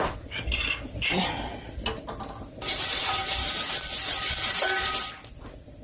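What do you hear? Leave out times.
Kitchenware being handled: a few clinks and knocks of a plate.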